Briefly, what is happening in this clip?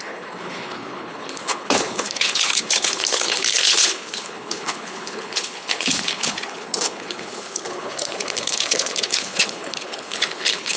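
Aluminium foil crinkling and a kitchen knife cutting through a chilled slab of oat, walnut and honey bar on the foil, heard as three spells of crackling.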